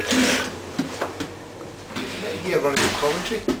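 An interior door clacks once, sharply, about three seconds in, among rustling handling noise and voices.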